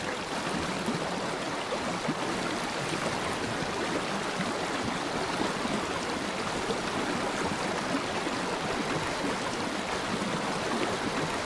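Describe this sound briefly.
Steady rushing of flowing water with no speech.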